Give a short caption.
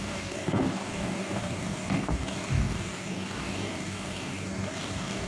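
Tap water running into a kitchen sink as parboiled chicken wings are rinsed, with a few sharp clanks of a pot or dish.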